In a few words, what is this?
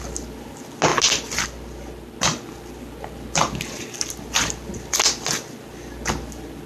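slime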